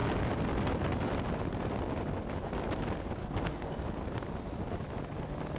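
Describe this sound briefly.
Nissan 300ZX twin-turbo V6 running hard on a race track, heard from inside the car.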